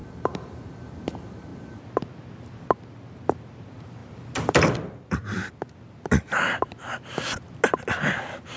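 Footsteps on a hard floor, a slow walk of single steps. About four seconds in, a louder stretch of knocks and rustling takes over.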